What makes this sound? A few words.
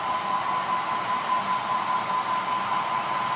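model train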